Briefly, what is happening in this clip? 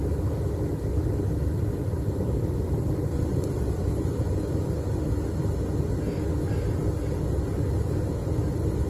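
Propane burner firing a homemade foundry furnace, running with a steady, deep rushing noise that does not let up.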